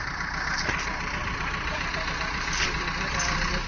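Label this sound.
engine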